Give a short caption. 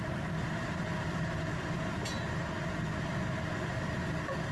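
Steady low hum while greens are stir-fried in a frying pan on a gas stove.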